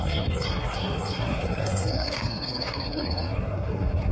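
Small songbirds singing over a low steady background rumble: a quick run of high, falling chirps, then a fast, even trill at about two seconds in.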